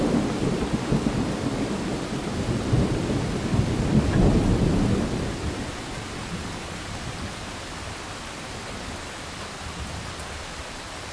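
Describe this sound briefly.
Recorded thunderstorm: a long roll of thunder over steady rain.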